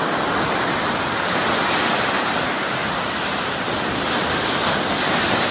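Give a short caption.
Ocean surf breaking and washing up a sandy beach.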